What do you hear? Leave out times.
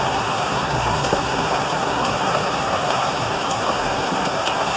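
Steady rain falling during a storm, an even hiss with scattered sharper drop ticks.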